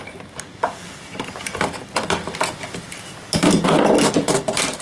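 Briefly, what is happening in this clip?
Plastic clicking and snapping as a Toshiba laptop keyboard is levered out of its retaining clips with a small screwdriver and a Stanley knife blade, the keys clacking as it flexes. Irregular sharp clicks throughout.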